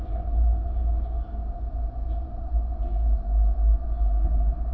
berlin, karpfenteichstr., bridge
ontact mic on bridge. no trains seem to pass here, rust on the rails